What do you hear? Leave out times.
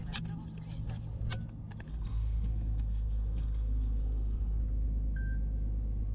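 Heavy truck's diesel engine running under way, heard inside the cab as a steady low drone.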